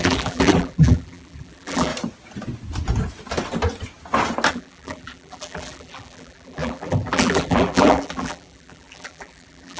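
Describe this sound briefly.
Capuchin monkeys handling a toy tool bench.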